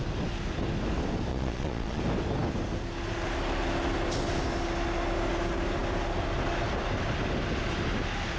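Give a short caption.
Peterbilt 378 dump truck's diesel engine idling steadily.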